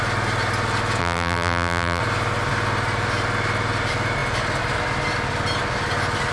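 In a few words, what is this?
utility vehicle engine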